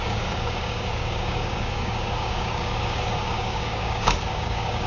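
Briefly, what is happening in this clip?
Off-road 4x4's engine running steadily at low revs as the vehicle creeps in reverse on the trail.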